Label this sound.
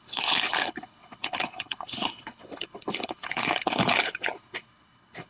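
card pack wrapper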